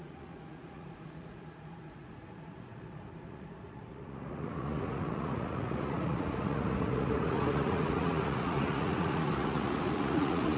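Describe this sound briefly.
Alstom metro train running through the station.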